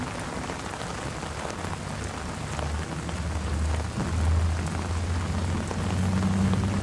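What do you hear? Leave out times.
Steady rain falling on the leaves of an apple tree, a dense hiss of many small drop ticks at an even level.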